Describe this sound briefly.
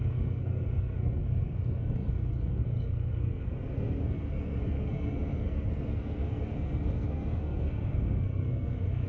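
Motorcycle engine running on the move, heard from a GoPro mounted on the bike over a steady low rumble of wind and road noise. The engine's note rises and falls a few times.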